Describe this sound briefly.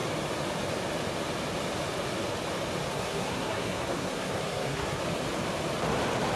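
Rushing water of a rocky mountain river tumbling over rapids, a steady rush.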